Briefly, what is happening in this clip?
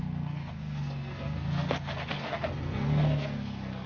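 Ford Bronco's engine working in low gear as the truck crawls up a rock ledge, its pitch rising and falling several times as the throttle is fed in and eased off, with occasional light clicks and knocks.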